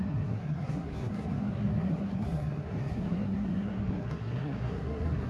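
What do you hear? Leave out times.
MTR M-Train electric multiple unit heard from inside the car as it sets off from a station: a steady motor and running hum.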